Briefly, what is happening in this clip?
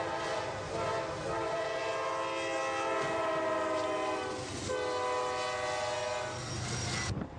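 Norfolk Southern diesel locomotive's air horn blaring a chord in long blasts with short breaks as the train bears down on and strikes a limousine stuck on the crossing.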